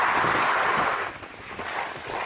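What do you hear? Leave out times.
Skis hissing and scraping over groomed snow on a downhill run, with wind buffeting the microphone.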